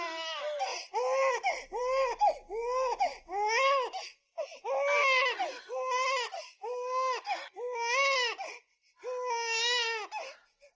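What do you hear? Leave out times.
A woman screaming in labor: several long, strained screams.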